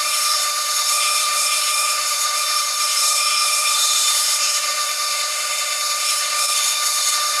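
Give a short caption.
A couple of sharp clicks.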